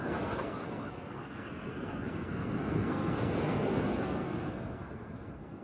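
Sea waves breaking and foamy surf washing through the shallows. The wash swells to its loudest about three to four seconds in, then eases off.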